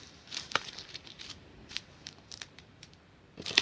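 Small plastic bags of diamond-painting drills handled on a table, crinkling and rustling in short scattered crackles, loudest about half a second in and again near the end.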